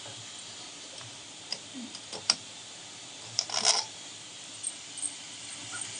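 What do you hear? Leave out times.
Scattered light clicks and knocks from hands handling a 3D printer's heated bed plate and its small metal hardware.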